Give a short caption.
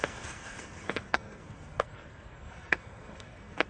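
Hatchet chopping and splitting wooden boards into kindling.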